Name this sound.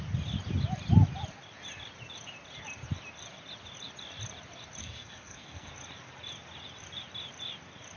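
insects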